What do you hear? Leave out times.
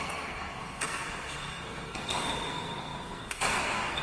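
Badminton rally.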